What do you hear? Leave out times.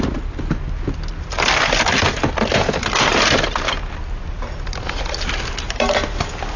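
Hard junk knocking, clattering and cracking as a rubbish pile is rummaged through.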